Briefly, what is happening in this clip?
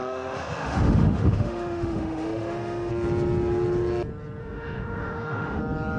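Single-cylinder two-stroke petrol engine (DLE 30cc) of a radio-controlled Fw 190A model in flight, its pitch rising and falling as the plane manoeuvres.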